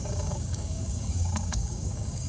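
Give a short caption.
Outdoor ambience with a steady high hiss.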